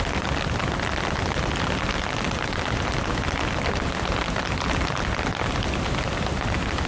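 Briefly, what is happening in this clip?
Steady rain pattering, a dense even patter of drops.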